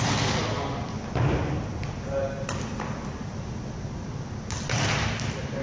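A volleyball smacked hard by an open hand, then a softer thud about a second later as it is passed off a player's forearms; the pair repeats near the end. Each hit echoes around the gym.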